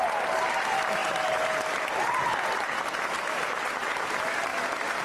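Audience applauding, with a few voices calling out over it.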